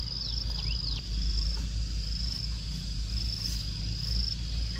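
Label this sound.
insect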